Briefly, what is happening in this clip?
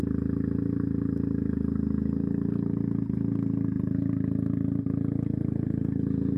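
Mazda RX-7 FD3S's twin-turbo 13B-REW two-rotor rotary engine idling steadily, holding an even pitch with no revs.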